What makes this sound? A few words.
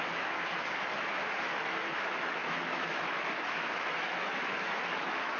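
applause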